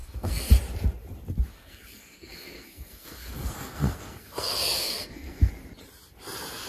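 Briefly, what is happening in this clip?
A French bulldog's quiet, wheezy, snorting breaths.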